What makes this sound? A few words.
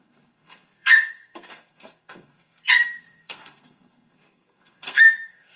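child voice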